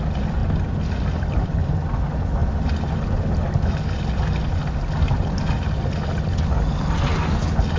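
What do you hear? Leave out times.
Wind buffeting the microphone in a steady low rumble aboard a sailboat under way downwind, with the wash of water along the hull rising in a few brief splashing rushes.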